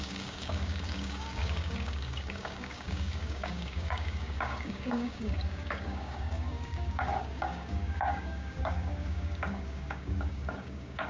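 Chopped fresh tomatoes sizzling as they are scraped off a wooden cutting board with a spoon into a hot oiled frying pan, with many sharp clicks and taps of the spoon against board and pan. It is the start of a fresh tomato sauce.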